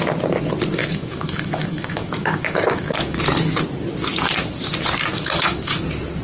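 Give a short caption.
Soaked Purbasari Red Antibacterial bar soap and its thick lather squeezed and kneaded by hand: wet squishing with many small irregular clicks and crackles of bursting foam, coming in uneven handfuls.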